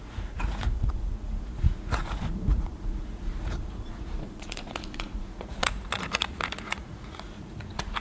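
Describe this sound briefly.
Hands kneading bread dough in a glass bowl, working butter into it.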